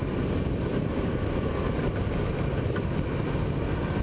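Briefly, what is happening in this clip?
Motorcycle at speed heard from an onboard camera: a loud, steady rush of wind over the engine note. The engine tone holds steady.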